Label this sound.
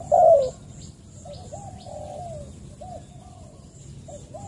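dove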